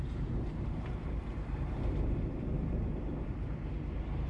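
Wind rushing and buffeting on the microphone on an open fishing-boat deck, over the boat's steady low drone and the sea washing along the hull.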